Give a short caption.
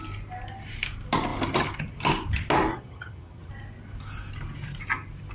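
Handling noise of a small plastic LED desk lamp and its USB cable: scattered sharp clicks and knocks with brief rustling as the cable is unwound and plugged into the plastic base.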